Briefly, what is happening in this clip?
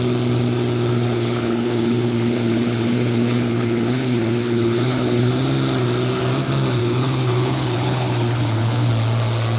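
Super Sport pulling tractor's turbocharged engine running loud and hard under load.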